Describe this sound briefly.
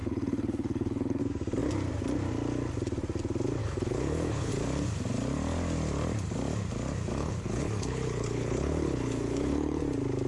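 Motorcycle engine idling.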